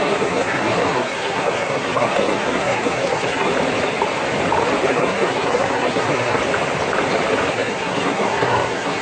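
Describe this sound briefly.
Steady rushing water of a swimming pool, dotted with faint small ticks and splashes.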